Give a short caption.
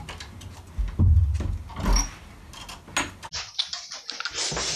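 Interior door being handled: its handle turned and the door opened.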